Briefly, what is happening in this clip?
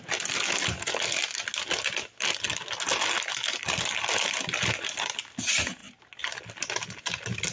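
Plastic frozen pizza-roll bag crinkling and crackling as it is handled and pulled at by hand to get it open.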